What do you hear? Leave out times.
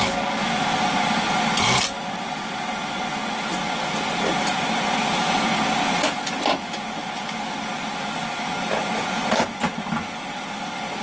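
Vacuum desoldering gun running with a steady whirring hiss while desoldering a circuit-board module's pins.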